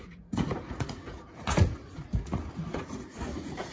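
Cardboard figure box being handled and opened by hand: scattered scrapes and taps of cardboard flaps and packaging, the loudest about two seconds in.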